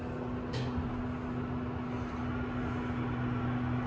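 Steady low hum inside a hydraulic elevator cab, with one light click just under a second in.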